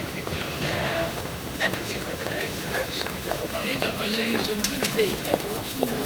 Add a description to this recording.
Pedestrians on the Binnenhof. Movers working in the background. Binaural recording.